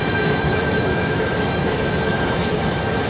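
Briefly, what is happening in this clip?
Freight train hauled by two E.405 electric locomotives passing through a station.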